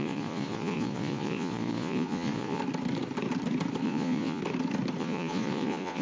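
Electric hand mixer with double beaters running steadily at its lowest speed, churning warm milk as it is poured into beaten egg yolks in a plastic bowl, mixed slowly so the egg does not curdle.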